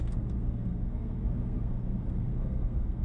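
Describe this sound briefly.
Car driving along a paved road, heard from inside the cabin: a steady engine hum and tyre rumble, with scattered light clicks and rattles.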